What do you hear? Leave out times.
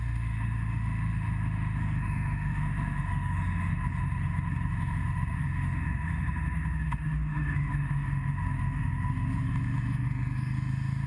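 Motorcycle engine running steadily at road speed.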